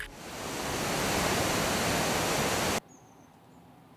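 Loud rushing water that rises in over the first half second, then cuts off abruptly about three seconds in. What remains is quiet outdoor ambience with one faint high chirp.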